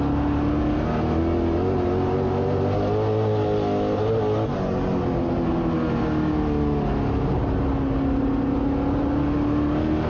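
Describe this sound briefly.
Street stock race car's engine heard loud from inside the cockpit, lapping under racing load.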